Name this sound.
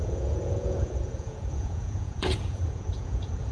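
bat hitting ball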